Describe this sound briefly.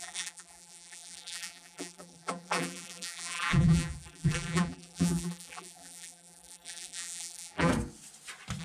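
Small metal clicks and clinks of a spanner and a bolt with its washer, as the flange bolt of a VW T3's oil filler pipe is worked loose and taken out.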